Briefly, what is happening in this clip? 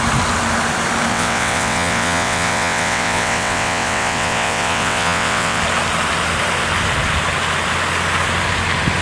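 A road vehicle passing.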